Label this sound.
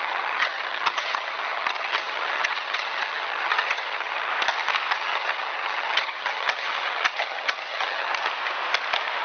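hockey puck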